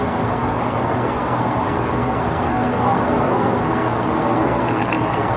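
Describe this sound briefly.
Steady high-pitched insect chirping over a low background rumble.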